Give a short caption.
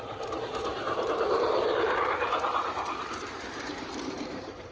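Railway freight cars rolling along the track with a steady rumble and clatter.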